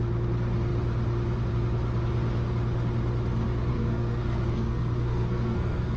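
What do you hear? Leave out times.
Chenglong concrete mixer truck's diesel engine running as the truck is driven, heard from inside the cab: a steady, low drone that holds almost the same pitch throughout.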